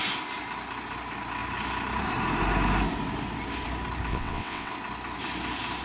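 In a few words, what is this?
dump truck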